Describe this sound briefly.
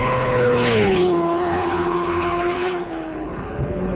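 British Superbike racing motorcycles passing at speed on the straight.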